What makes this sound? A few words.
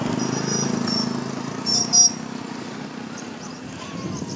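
motorcycle engine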